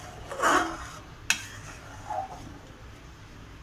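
A metal perforated spoon scooping through thick milky vermicelli pudding in a metal pot: a wet scraping slosh, then one sharp clink of the spoon against the pot about one and a half seconds in.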